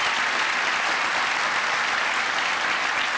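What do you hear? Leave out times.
Audience applauding, a dense, steady clapping that stays loud throughout.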